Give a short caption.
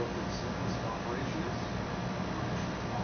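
Heat pump outdoor unit running steadily in heating mode with its condenser fan lead disconnected, a constant mechanical hum and hiss.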